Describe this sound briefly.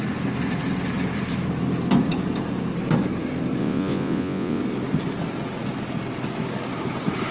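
1945 Willys MB jeep's four-cylinder flathead engine running while the jeep is driven.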